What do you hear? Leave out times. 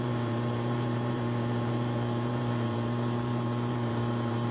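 Brushed DC electric motor, run straight off a 36 V battery bank, switched on and spinning up.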